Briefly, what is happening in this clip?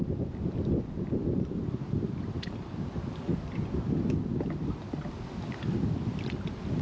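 Wind buffeting the microphone in a low, gusting rumble, with choppy reservoir water lapping and a few faint ticks.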